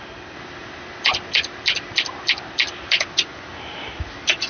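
Computer keyboard keys pressed one at a time, about eight keystrokes at roughly three a second, then three more shortly before the end.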